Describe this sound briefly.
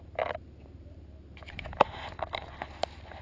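Handling noise on a GoPro action camera: scattered clicks, taps and rubbing of a hand on the camera housing.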